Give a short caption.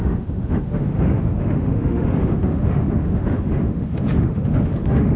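Wind buffeting the microphone: a loud, uneven low rumble that swells and dips.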